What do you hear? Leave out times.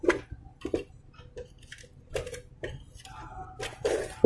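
Thin metal tool prying and scraping at the seam of a plastic switching-mode power supply case, with irregular clicks and taps of hard plastic as the housing is worked open.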